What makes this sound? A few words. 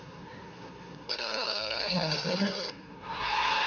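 parrot chick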